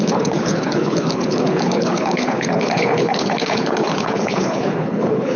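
Continuous clatter of many small clicks from backgammon checkers and dice being played, over a low murmur of voices.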